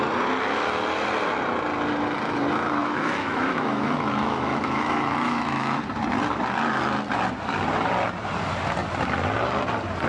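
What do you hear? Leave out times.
Mud bog truck's engine running hard at high revs as the truck churns through a flooded mud pit on tractor tires, the revs rising and falling again and again with short dips.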